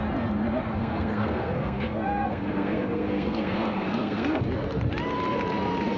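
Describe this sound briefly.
Racing hydroplanes running past at full speed: a loud, steady engine drone carried across the water, holding on with little change.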